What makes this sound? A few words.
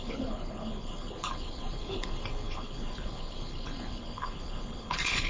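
dishes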